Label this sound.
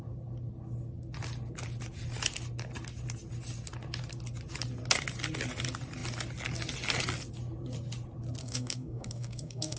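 plastic bag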